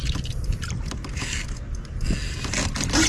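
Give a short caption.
Steady low rumble of wind and water around a fishing kayak.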